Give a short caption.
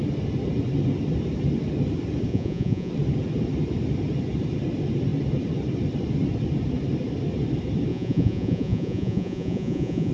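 Jet airliner cabin noise in flight: a steady, even low drone of engines and rushing air, heard from inside the cabin.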